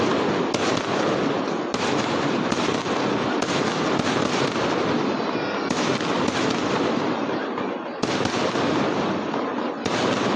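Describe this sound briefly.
Aerial fireworks exploding in a rapid, near-continuous barrage of bangs and crackles.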